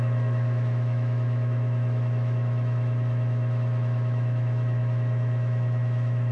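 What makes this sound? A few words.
lathe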